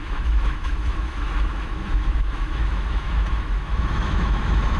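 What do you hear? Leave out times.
Steady, heavy wind buffeting on a boom-mounted camera's microphone, mixed with the rush of water under a windsurf board planing along.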